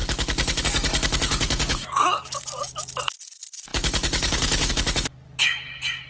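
Two long bursts of automatic gunfire, rapid evenly spaced shots, with a short break between them. Near the end a low steady hum with short sharp sounds repeating about twice a second.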